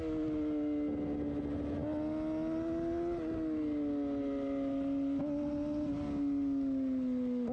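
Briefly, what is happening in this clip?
Yamaha YZF-R6 inline-four through a LeoVince SBK full-system exhaust, running hard at high revs, its pitch falling and climbing again several times with throttle and gear changes. Wind rushes over the microphone underneath.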